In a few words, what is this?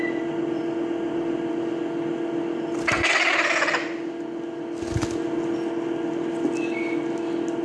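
parrot chick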